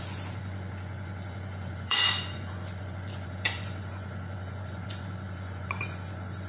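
Metal spoon clinking against a ceramic plate a few times, the loudest clink about two seconds in, over a steady low hum.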